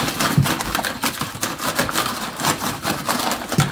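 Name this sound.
cat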